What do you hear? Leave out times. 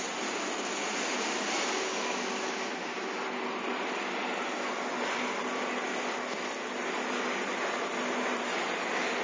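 Rice chip production line running: a vibratory conveyor and a rotating drum carrying dry rice chips, giving a steady mechanical rattle and rush with a faint hum under it.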